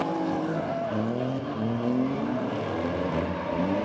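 Two drift cars' engines revving hard while sliding in tandem. Their pitch climbs and drops back again and again as the drivers work the throttle.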